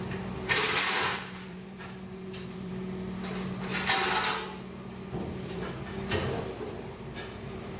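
Flatbed tow truck's engine running steadily, with two short, loud hisses about a second in and about four seconds in.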